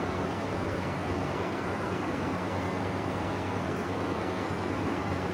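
Steady, even room noise of a large hall, a constant hiss with a faint low hum underneath and no distinct events.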